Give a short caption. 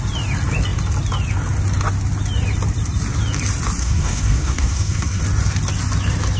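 Birds chirping in short, falling notes over a low steady hum, with a few light clicks as raw boudin links are set down on the grill's cast-iron grate.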